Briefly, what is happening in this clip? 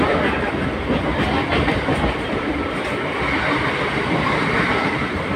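Train running at speed, heard from inside the coach: steady rumble and rattle of the moving carriage.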